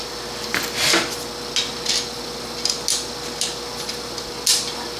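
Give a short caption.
Metal clicks and clinks of a valve spring compressor, valve springs, retainers and keepers being worked on a cast-iron Chrysler 383 cylinder head as the valves are installed. The clinks are scattered and irregular.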